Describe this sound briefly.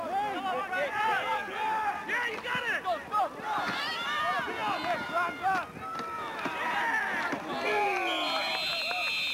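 Many voices shouting over each other as an American football play runs: players and sideline onlookers calling out.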